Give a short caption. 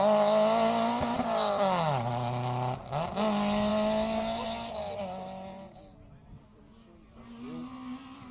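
Rally cars' engines revving hard, one car after another, with the pitch climbing and dropping at each gear change as they accelerate out of a bend.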